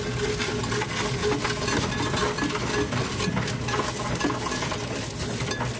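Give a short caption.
Loose coins clattering and clinking on a perforated stainless-steel tray as a hand pushes them into a Coinstar coin-counting kiosk, which takes them in one by one. A dense, continuous patter of small metallic clicks.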